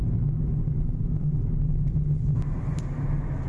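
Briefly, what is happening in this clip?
Car interior noise while driving: a loud, steady low rumble of the engine and the tyres on the road.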